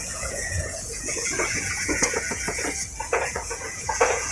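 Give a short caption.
Hose-fed spray nozzle jetting into a Howo truck's air-conditioning evaporator coil to clear out dirt and dust: a steady hiss.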